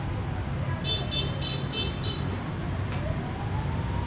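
Steady low rumble of background traffic, with a quick run of about six short, high-pitched chirps about a second in.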